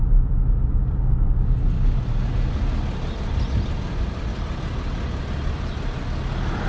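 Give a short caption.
Land Rover Discovery 4 driving on a country road, heard from inside the cabin.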